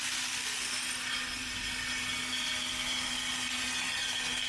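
Angle grinder running, apparently sharpening steel anchors for driving in. A high steady whine comes in about halfway through.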